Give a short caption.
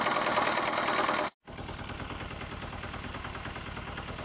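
Homemade tractor's air-cooled single-cylinder engine running steadily with a fast, even putter.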